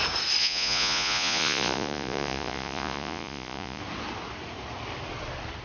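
Jet engine roar of an F/A-18 on approach to the carrier deck, a dense rushing noise with a steady high whine in the first second, with wind buffeting the microphone.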